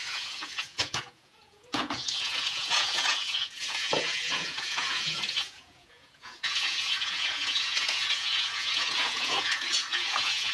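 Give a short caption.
Water running from a tap over dishes being rinsed by hand. Plastic and metal bowls, a colander and utensils clink and knock against each other.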